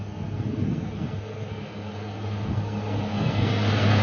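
GWR Class 143 Pacer two-car diesel railbus approaching and passing close by. Its steady engine drone grows louder throughout, and wheel-on-rail noise builds up near the end.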